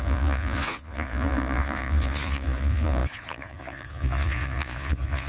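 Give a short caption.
Surf whitewater rushing and splashing, with wind buffeting an action camera's microphone in a heavy low rumble.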